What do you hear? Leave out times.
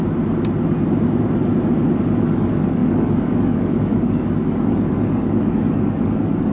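Opel Insignia 1.6 CDTI four-cylinder turbodiesel heard from inside the cabin while cruising: a steady engine drone over tyre and road noise.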